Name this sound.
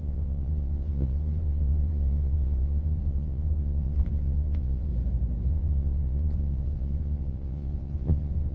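car interior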